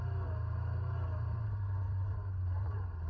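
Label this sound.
ATV engine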